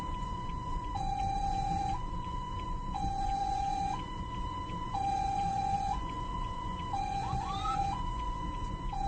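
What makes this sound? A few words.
ambulance siren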